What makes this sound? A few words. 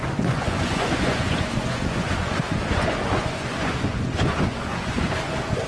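wind and waves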